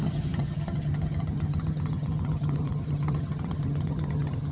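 Motorcycle engine running under way, heard from a camera mounted on the bike as it rides along. The sound drops away a little past four and a half seconds in.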